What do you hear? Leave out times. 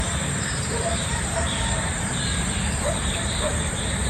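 Outdoor evening ambience of birds calling and chirping.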